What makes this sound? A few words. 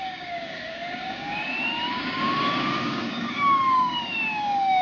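siren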